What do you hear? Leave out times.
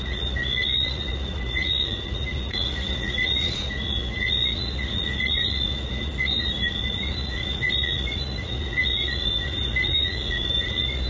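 Chorus of many small frogs calling steadily, their high chirps overlapping into a continuous high-pitched trill at two pitches, over a low steady hum.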